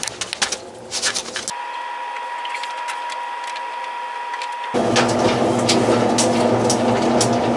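Knocks and rustles of a camera being handled, then a steady high tone for about three seconds, then a louder steady hum from a running front-loading laundry machine.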